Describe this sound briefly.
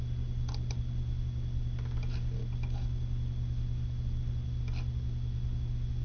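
Steady low hum of room tone.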